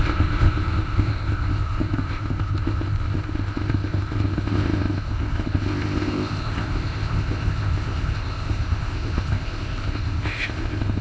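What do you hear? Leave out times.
Dirt bike engines running steadily at low trail speed, the pitch rising and falling a little with the throttle.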